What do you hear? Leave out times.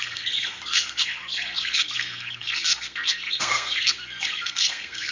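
Several budgerigars (pet parakeets) chirping and chattering without a break, a dense stream of short, high calls with sharper cries mixed in.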